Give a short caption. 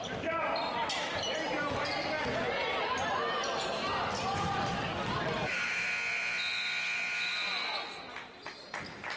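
Voices shouting and a basketball bouncing on a hardwood gym floor.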